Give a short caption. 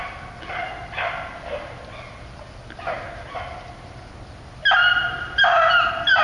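Young beagle hounds baying as they run a rabbit's track, their calls coming in quick strings.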